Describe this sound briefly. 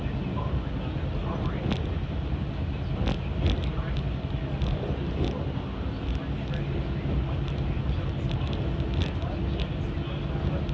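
Cabin sound of a Walt Disney World Mark VI monorail train running along its beam: a steady low rumble and electric motor hum, with scattered clicks and rattles.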